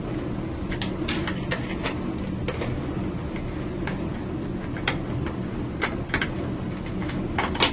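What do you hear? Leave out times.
Scattered light clicks and taps of small metal parts being handled as fingers work the secondary mounting bracket and its screws on a power circuit breaker.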